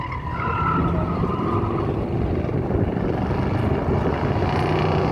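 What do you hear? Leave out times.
Classic Chevrolet C10 pickup running an autocross cone course, its engine revving up and falling back between corners. The tires squeal several times in the turns.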